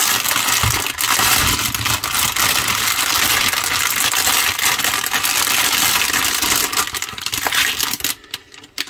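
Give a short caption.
Clear plastic packaging crinkling and rustling as a long sleeve of bagged resin diamond-painting drills is handled and pulled open, with many small clicks.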